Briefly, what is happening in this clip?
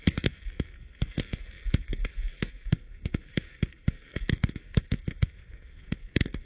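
Aerial fireworks bursting in a rapid, continuous barrage of bangs and pops, with a crackling hiss behind them that thins out briefly a few times.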